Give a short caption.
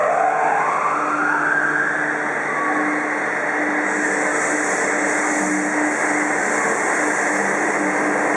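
Kobe Municipal Subway 5000-series linear-motor train pulling away from an underground platform.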